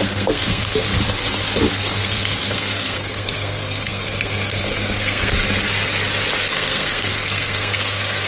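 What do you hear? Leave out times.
Octopus and vegetables sizzling in a hot pan.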